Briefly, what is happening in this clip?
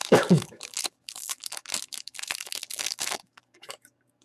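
Foil wrapper of a trading-card pack crinkling and crackling in bursts as it is handled and cut open with scissors.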